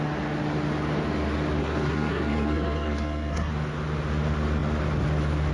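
Lakewood model 200 20-inch box fan running steadily: a rush of moving air over a low motor hum.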